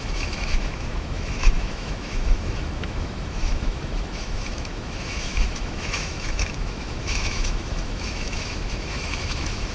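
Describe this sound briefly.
Dry grass and corn stalks brushing and crunching against a walker's legs in uneven bursts, over a low rumble of wind on the microphone, with one sharp click late on.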